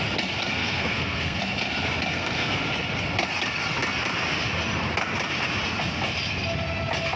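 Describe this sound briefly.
Passenger coaches of an express train passing close at speed, with a steady rumble of wheels on the track and scattered clicks over the rail joints.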